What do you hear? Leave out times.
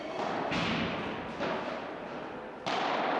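Padel rally: a padel ball being struck by rackets and bouncing on the court, about nine sharp hits at an uneven pace, each trailing off in a long echo of a large hall.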